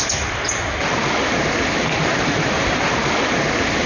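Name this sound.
bird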